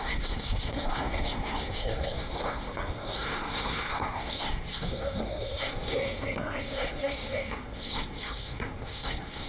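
Vanadis 8 steel golok blade stroked back and forth on a fine yellow Bogor natural whetstone of about 4000 grit: a steady run of repeated gritty scraping strokes of steel on stone.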